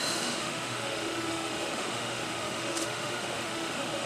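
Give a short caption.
Steady machine hum of a running three-phase converter, holding several fixed tones.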